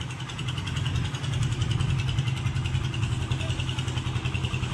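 An engine-driven machine running steadily with a fast, even pulsing beat, with a steady hiss above it.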